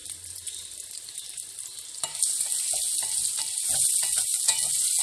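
Freshly added sliced onions sizzling in hot oil in a metal pot, stirred with a wooden spoon that scrapes and clicks against the pot. The sizzle gets louder about two seconds in.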